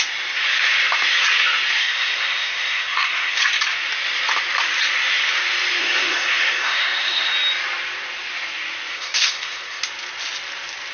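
Metal measuring spoon clicking and tapping against spice jars and a box as dry ingredients are scooped, a few sharp clicks over a soft steady hiss that fades about seven and a half seconds in.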